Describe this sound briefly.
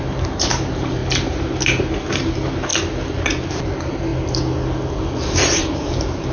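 Close-up eating sounds of a man gnawing meat off a gravy-coated chicken leg bone: irregular wet mouth smacks, chewing and small crunches.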